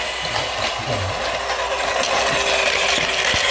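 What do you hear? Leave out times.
Motorized Aida Toys plastic subway train running on plastic track.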